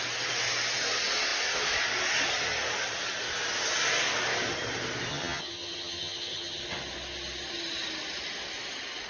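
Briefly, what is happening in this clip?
Electric arc welding on a steel roof frame.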